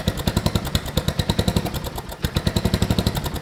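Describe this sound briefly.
Lowered Murray riding lawn mower's engine idling at low speed with an uneven, hit-and-miss beat.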